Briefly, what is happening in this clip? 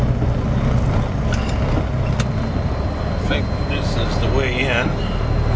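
Semi-truck diesel engine running steadily at low road speed, heard from inside the cab, with tyres on a rain-wet street.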